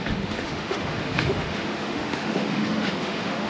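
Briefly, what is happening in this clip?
Small wind-driven waves lapping and splashing against the lake shore, over a steady rush of wind.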